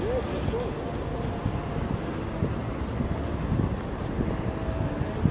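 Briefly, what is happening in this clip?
Outdoor ambience: steady wind rumble on the microphone with faint voices of passers-by.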